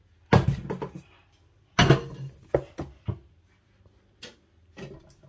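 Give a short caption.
Corn dough being worked in a plastic bowl with a wooden spatula: a series of irregular knocks and thuds, some in quick clusters, as the spatula strikes and presses through the dough against the bowl.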